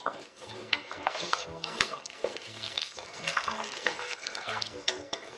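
Eating sounds: spoons scraping and clicking against bowls with many small clicks, and chewing.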